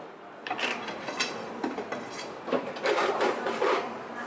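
Irregular clicks and knocks of handling as a wooden cue shaft is freed and pulled out of a small cue lathe, clattering most thickly about three seconds in.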